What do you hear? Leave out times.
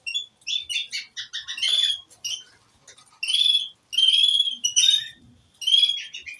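Caged canaries and finches chirping and calling: short, high chirps coming in quick clusters with brief pauses between them.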